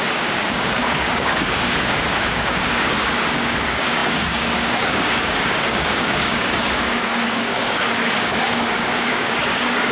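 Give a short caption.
Steady rushing of water around a log flume boat moving along its channel.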